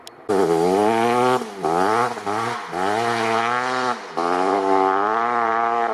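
1988 Kawasaki KX500's single-cylinder two-stroke engine at full throttle, its note climbing and dropping back several times with brief dips in between. It comes in suddenly about half a second in and cuts off abruptly near the end.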